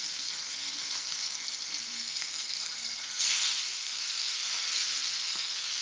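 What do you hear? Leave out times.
Whole pomfret frying in hot oil in a pan, a steady sizzle.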